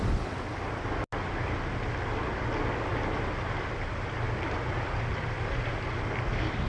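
Steady low rumble of a 1000-ton Japan Coast Guard patrol vessel's engines running alongside the quay, with wind buffeting the microphone. The sound cuts out for an instant just under one and a half seconds in.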